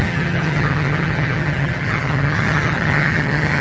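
Crows cawing, clearest in the second half, over a steady low hum.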